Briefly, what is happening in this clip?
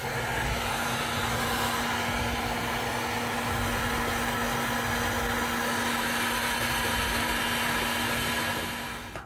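Electric heat gun blowing steadily with a faint motor hum, shrinking heat-shrink tubing over indicator wire joints.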